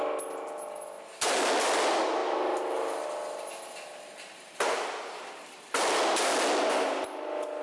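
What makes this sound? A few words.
gunshot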